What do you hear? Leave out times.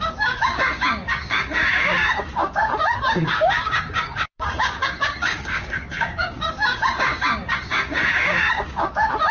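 Rapid, snickering laughter: fast bursts of giggling.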